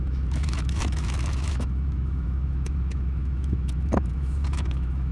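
A steady low mechanical hum, with rustling about half a second in and a few small metallic clicks as bolt-tightened hose clamps and rubber fuel line are handled.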